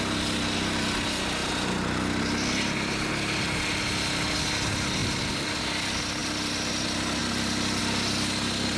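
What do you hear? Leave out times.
Small gasoline engine on a wheeled ice saw running steadily, driving a large circular blade that cuts a groove through lake ice to harvest ice blocks.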